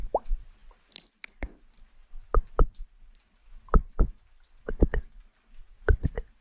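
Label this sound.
mouth sounds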